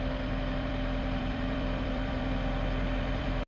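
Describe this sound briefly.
Boat travel lift's engine running steadily while the lift moves a sailboat in its slings.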